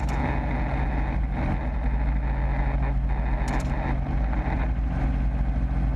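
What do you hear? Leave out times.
Steady drone of a helicopter's engine and rotor, heard from on board.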